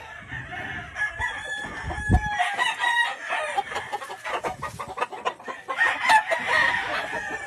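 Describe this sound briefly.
Several game roosters crowing one after another and over each other, with some clucking between the crows.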